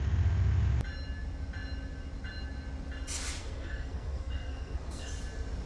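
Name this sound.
diesel locomotive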